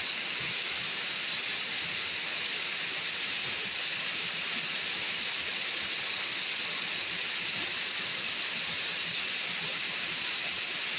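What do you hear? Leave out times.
Heavy rain falling steadily, an even hiss of a tropical downpour on wet ground and puddles.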